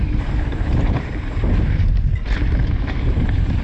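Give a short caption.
Mountain bike riding down a rocky dirt trail: tyres on dirt and the bike rattling over the bumps, under a steady rumble of wind on the microphone.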